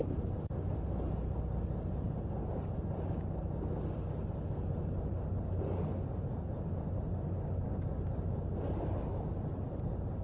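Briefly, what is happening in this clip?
Wind buffeting the microphone on a fishing boat at sea, with waves against the hull over a steady low drone.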